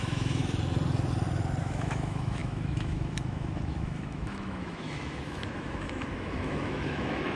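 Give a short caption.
Small motorcycle engine passing on the road.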